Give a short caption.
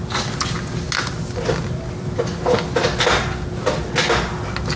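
Handling noise: scattered light clicks and rustles, irregular in timing, over a faint steady hum.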